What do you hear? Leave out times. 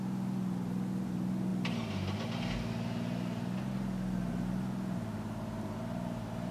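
A boat engine runs steadily while it works through ice, its pitch dipping and recovering several times as it takes load.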